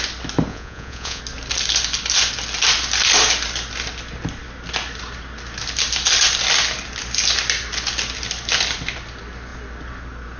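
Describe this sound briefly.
Foil wrappers of Panini Score football card packs crinkling and crackling in irregular bursts as the packs are handled and opened, along with cards being flipped through.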